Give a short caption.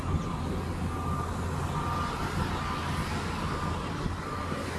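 Heavy diesel earthmoving machinery running steadily under load.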